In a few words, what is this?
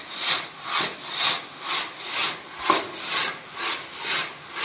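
sand sieve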